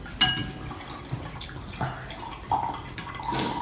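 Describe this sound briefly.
A sweet drink trickling from the tap of a glass drink dispenser into a drinking glass.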